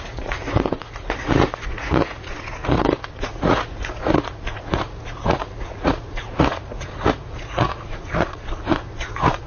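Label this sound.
ice crunching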